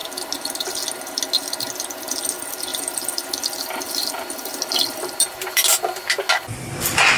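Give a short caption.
Milk pouring in a stream into a stainless steel saucepan while a wire whisk stirs it into the roux, with many light clicks and scrapes of the whisk against the pot.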